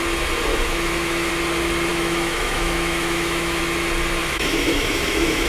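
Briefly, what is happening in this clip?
Sovol SV01 Pro direct-drive 3D printer printing: a steady whir of its cooling fans, with a stepper-motor hum that comes and goes in short, even-pitched stretches.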